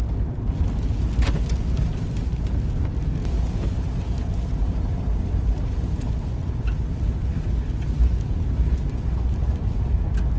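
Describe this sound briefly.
Jeep driving, a steady low engine and road rumble heard from inside the cabin.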